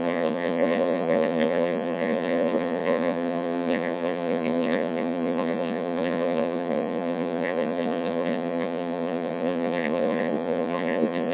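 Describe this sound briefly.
Typing on a MacBook Pro laptop keyboard: quick, irregular soft key clicks over steady background noise.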